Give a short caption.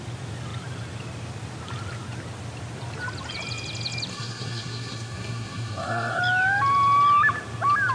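Geese honking.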